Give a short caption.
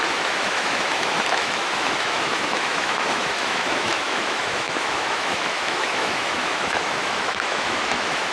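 Steady rain falling in a leafy forest: an even hiss with scattered sharp ticks at irregular intervals.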